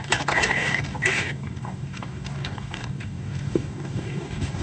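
Clicks and rattles of a Lego treat dispenser being pawed by a cat, with two brief high squeaks in the first second and a half. Then the soft, irregular crunching of the cat chewing a dry treat.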